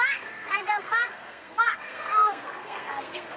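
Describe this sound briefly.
Toddlers' high-pitched voices babbling and calling out while playing, in short bursts.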